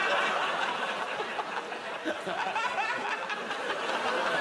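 Studio audience laughing in response to a punchline, with panellists laughing along; the laughter slowly fades toward the end.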